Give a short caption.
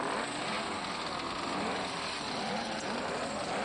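Several 125cc two-stroke Grand Prix racing motorcycles running together, their engines blipped up and down over and over in overlapping rising and falling revs.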